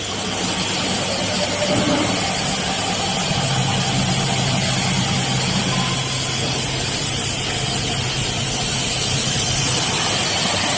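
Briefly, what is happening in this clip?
Automatic tool-changer CNC router running through a tool change, with a steady machine hum and hiss as its axis drives move the spindle head along the tool rack.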